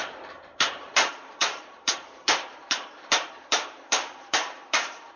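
Hammer driving a nail into a corrugated metal fence board on a wooden post: steady strikes a little over two a second, each with a short metallic ring.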